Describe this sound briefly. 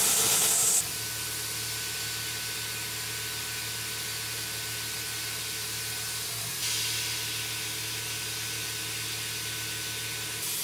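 Tormach PCNC mill cutting aluminum with a small end mill under a loud, steady hiss from its coolant nozzle.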